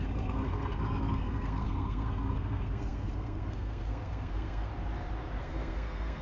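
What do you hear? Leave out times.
Car engine held at high revs under load during a burnout, the rear wheel spinning a half-worn GT Radial tyre against the concrete. The sound holds steady and loud throughout.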